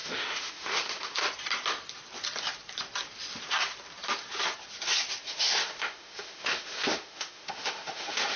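Hands handling a small cardboard product box and pulling out its contents: irregular rustling, scraping and light knocks of cardboard and packaging.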